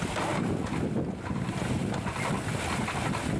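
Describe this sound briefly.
Horse-powered treadmill and wooden grain separator running, a steady dense rattle as straw is fed through the threshing works.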